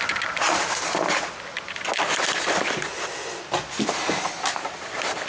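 Irregular clicks, knocks and rustles from a handheld camera being moved and set down, with a sharp click a little after one and a half seconds in.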